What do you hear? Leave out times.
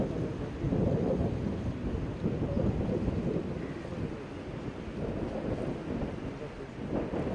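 Wind buffeting the microphone in gusts over the rush of a river in flood.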